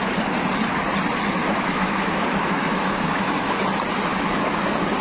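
Water rushing steadily over a low concrete weir and through a shallow, rocky stream bed.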